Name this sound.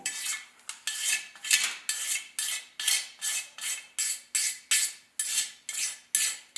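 razor blade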